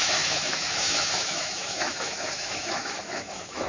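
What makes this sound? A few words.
sizzling pan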